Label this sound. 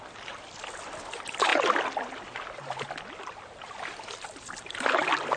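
canoe paddle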